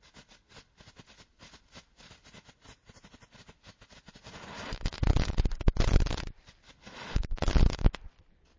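Firecrackers going off: a run of small crackling pops, then two very loud blasts about two seconds apart, each dying away over about a second.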